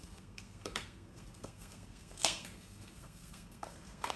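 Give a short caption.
Cardboard phone box being handled and opened: scattered clicks, taps and scrapes of the box and its inner packaging.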